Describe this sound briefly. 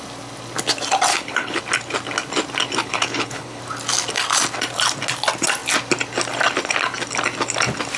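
Chewing a sweet potato cheese stick.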